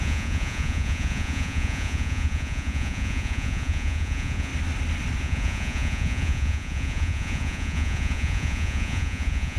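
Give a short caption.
Steady road and wind noise of a car travelling at highway speed: a constant low rumble with a hiss above it, unchanging throughout.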